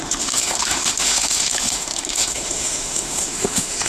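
Shallow muddy pond water splashing and trickling as hands work through it: a quick run of small splashes and drips for the first two seconds or so, then sparser.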